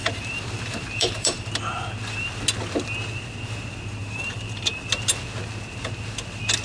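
Scattered sharp metallic clicks and clinks from hand work on a car's front wheel hub while a new wheel stud is being fitted, over a steady low hum and a faint high whine.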